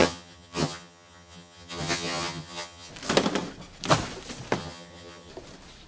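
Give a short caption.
Cardboard shipping box being opened by hand: a string of short rips and scrapes as tape gives and the flaps are pulled open.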